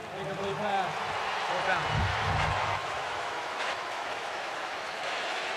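A referee's voice over a stadium public-address system announcing the replay ruling on an incomplete pass, heard over steady crowd noise. The announcement ends about two and a half seconds in, leaving only the crowd.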